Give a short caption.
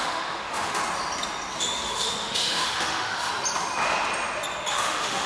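Small rubber handball smacking the front wall and floor again and again during a rally, at irregular intervals, with players' shoes scuffing on the court.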